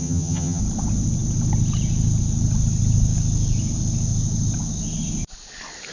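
Insects calling in a steady, unbroken high drone, over a steady low hum while the kayak moves along the river. Near the end both drop sharply at a cut, and the insects carry on more faintly.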